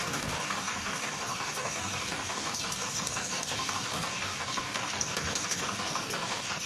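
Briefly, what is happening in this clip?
Power forging hammer running and striking a red-hot iron bar in a rapid, steady series of blows, drawing the bar out into a sickle blank.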